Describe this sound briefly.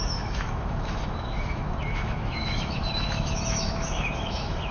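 Wind buffeting the microphone on a moving motorbike, a steady low rumble, with birds chirping and trilling over it and scattered small clicks.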